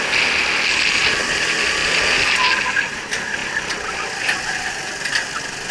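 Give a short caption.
Go-kart engines running on track, heard from a camera mounted on the kart: the pitch rises and falls as the throttle opens and closes through the corners, over tyre and wind noise.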